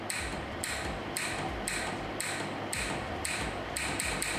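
24 V solenoid argon gas valve, switched by the TIG torch's trigger, clicking open and shut over and over with a short hiss each time. It goes about twice a second, then faster near the end.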